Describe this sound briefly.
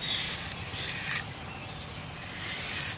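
Rural outdoor background.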